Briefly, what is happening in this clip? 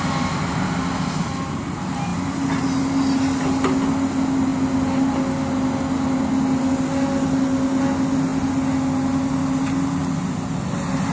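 Hyundai crawler excavator's diesel engine running steadily under digging load.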